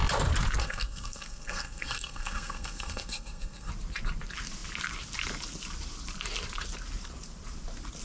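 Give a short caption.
A dog chewing and licking at a peeled boiled egg on a wooden deck: small wet clicks and smacks.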